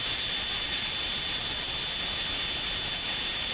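Steady cockpit noise of a Blue Angels F/A-18 jet climbing: an even rush of air and engine hiss with a thin, steady high whine.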